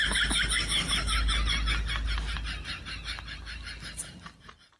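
Rapid high-pitched chirping, about six chirps a second, growing fainter and sparser over about four seconds and then stopping.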